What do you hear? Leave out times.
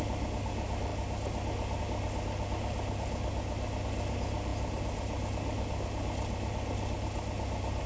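Tecnam P2010 light aircraft's piston engine running at low taxi power, a steady, even drone heard inside the cockpit.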